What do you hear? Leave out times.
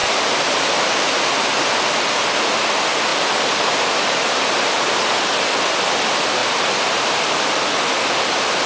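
Steady rush of a waterfall and the rocky mountain stream below it: a constant hiss of falling and tumbling water that grows slightly louder as it goes on.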